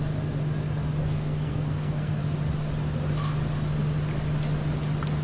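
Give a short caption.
Open-air broadcast ambience with a steady low hum and no clear nearby events.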